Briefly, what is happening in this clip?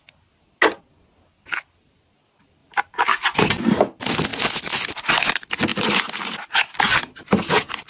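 Close-up handling of small cosmetic boxes, bottles and packets being set into a plastic drawer organizer: scraping, rustling and light clicks and taps of cardboard and plastic, in quick runs with silent gaps between.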